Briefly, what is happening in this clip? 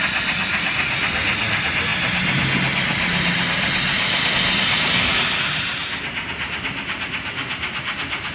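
H0-scale Märklin model BR 75 tank steam locomotive pulling its coaches over model track, with a fast, even clatter and a hiss.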